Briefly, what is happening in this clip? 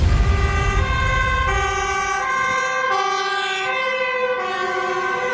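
Two-tone sirens of several emergency vehicles overlapping, each switching between a high and a low note.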